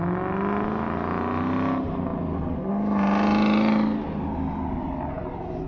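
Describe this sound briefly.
2003 Ford Mustang Mach 1's 4.6-litre V8 through a loud aftermarket exhaust (Bassani X-pipe, SLP Loudmouth mufflers), accelerating hard across the lot.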